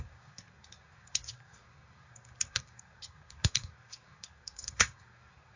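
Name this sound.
plastic bricks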